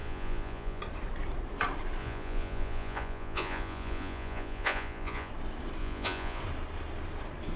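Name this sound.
stirring pan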